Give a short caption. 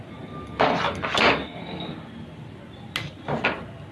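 Red adhesive tape pulled off its roll and wrapped around an aerosol can.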